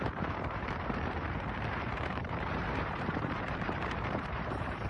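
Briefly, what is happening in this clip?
Wind buffeting the microphone over the steady rush of sea water along the side of a fishing boat.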